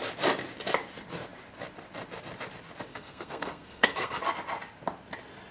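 Kitchen knife sawing back and forth through the crust of a baked beer-bread loaf on a wooden cutting board: quick rasping strokes, loudest in the first second and fainter after. A sharper knock and scrape come about four seconds in as the cut finishes.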